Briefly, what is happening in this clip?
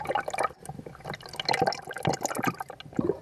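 Water sloshing and bubbling around an underwater camera held just below the sea surface, coming in uneven surges, with sharp clicks and knocks scattered through.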